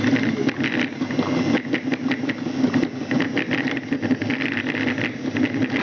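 Model railway locomotive running on the layout: a steady motor hum with frequent irregular clicks and rattles of the wheels on the track.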